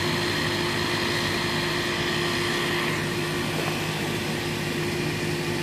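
Steady machine hum, with a constant drone and a few fixed tones over an even hiss.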